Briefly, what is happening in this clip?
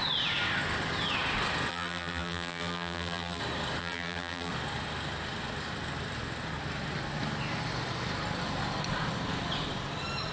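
Outdoor ambience with a steady low rumble, broken by short high animal calls that fall steeply in pitch.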